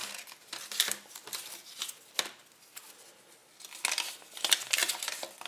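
Paper crinkling and the light clicks of small plastic pieces as a folded leaflet and toy parts are taken out of a yellow Kinder Surprise capsule, busiest about four seconds in.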